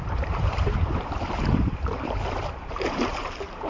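Wind rumbling on the microphone over the steady wash of shallow seawater, with small faint splashes.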